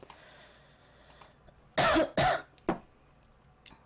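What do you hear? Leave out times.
A woman coughing.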